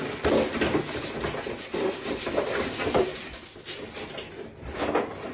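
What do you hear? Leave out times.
Rustling and crinkling of wall-sticker sheets as the backing paper is peeled off and the stickers are rubbed onto the wall, in irregular bursts.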